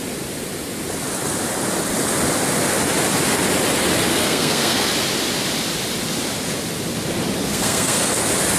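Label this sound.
ocean surf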